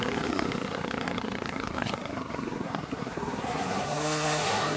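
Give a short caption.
Honda XR four-stroke single-cylinder dirt bike engine running under constantly changing throttle, its pitch repeatedly rising and falling as it accelerates and backs off, heard close up from the bike being ridden.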